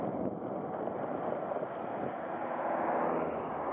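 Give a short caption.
Wind rushing over an action camera's microphone on a road bike at speed, mixed with tyre noise on asphalt.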